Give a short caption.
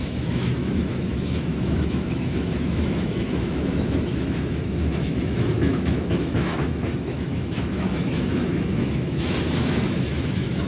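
Mixed freight train rolling past, a steady rumble with wheels clattering over the rail joints.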